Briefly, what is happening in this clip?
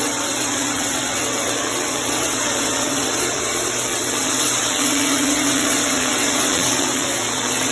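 Genesis 2.6 HOCl atomizer, a handheld electric fogger, running steadily as it sprays a fine mist of electrolyzed salt water. It makes a vacuum-like whir with a low hum.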